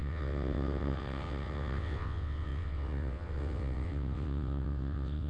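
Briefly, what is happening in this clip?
Can-Am Outlander ATV engine running while the quad is ridden along.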